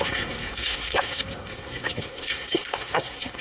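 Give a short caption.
Red plastic spice shaker shaken over a bowl of raw pork cubes in short, irregular rattling shakes, with the gloved hand squishing and turning the meat in a stainless steel bowl between them.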